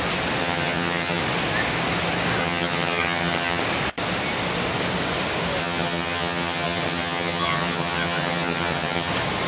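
Steady rushing of a fountain or artificial waterfall, an even hiss of water with faint distant voices over it. The sound drops out for an instant about four seconds in.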